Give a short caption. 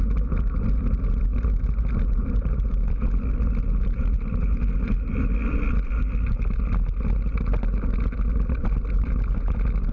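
Steady riding noise from a mountain bike on a rough gravel and dirt track: a heavy low wind rumble with constant fine rattling and crackling, heard through a bike-mounted action camera.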